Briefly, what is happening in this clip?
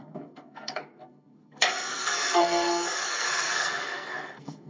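Handling sounds at a metal lathe: clicks and knocks of steel parts and tools, broken by several stretches of steady noise.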